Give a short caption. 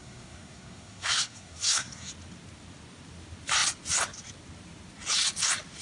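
Baseball trading cards sliding against one another as they are flipped through by hand.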